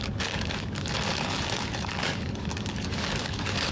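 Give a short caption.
Plastic bag crinkling and rustling in uneven bursts as it is handled and pulled open.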